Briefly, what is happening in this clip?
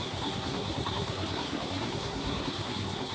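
Mobile soya bean thresher running.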